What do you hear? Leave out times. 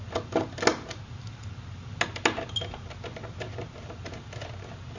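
Irregular sharp clicks and taps of a small screwdriver and hand tools working the hinge screws and parts of a laptop display assembly, over a steady low hum.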